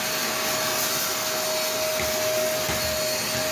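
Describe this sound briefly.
Vacuum cleaner running steadily, its motor holding one steady whine over a constant rush of air. A few faint clicks sound over it.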